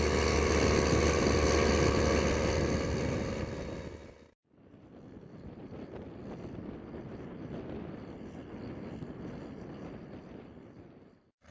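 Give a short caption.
New Holland T7070 tractor's diesel engine running steadily while pulling a reversible plough through the soil, in a string of short clips with brief breaks between them.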